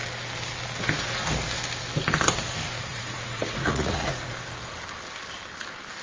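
A wooden spoon scooping and turning sticky red rice from the bottom of a stainless-steel pan, with soft scrapes and a few light knocks against the pan at about two and a half and four seconds in. Underneath is a faint sizzle from the rice cooking on low heat.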